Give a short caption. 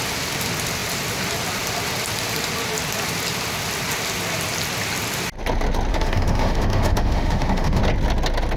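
Heavy rain falling, steady and hissing.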